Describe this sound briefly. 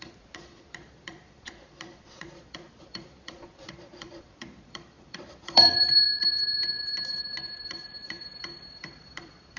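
Antique Sessions oak mantel clock ticking steadily.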